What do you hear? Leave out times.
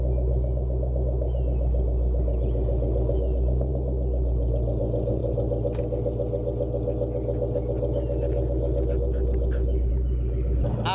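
A 2003 Ford Mustang SVT Cobra's supercharged 4.6-litre V8 idling steadily just after being started.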